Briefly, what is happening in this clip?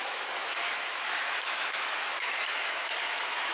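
Ice hockey play on a rink: a steady scraping hiss of skates on the ice, broken by scattered sharp clacks of sticks and puck.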